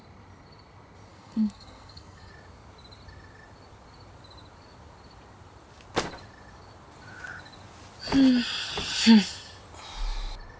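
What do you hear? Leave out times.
Crickets chirping steadily in the background.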